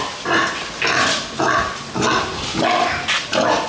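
Domestic pigs grunting, about six short calls roughly half a second apart.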